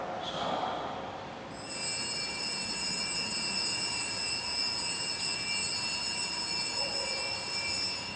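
Altar bells ringing with a steady, high, shimmering tone for about seven and a half seconds, starting about one and a half seconds in and fading out near the end. They mark the elevation of the host at the consecration.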